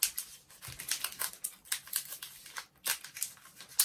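Plastic chocolate-bar wrapper crinkling and crackling as it is handled, an irregular run of sharp little crackles.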